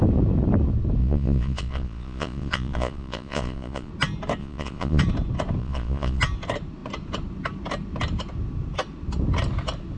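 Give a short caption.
A wrench tightening the nut on the enclosure's mounting bolt.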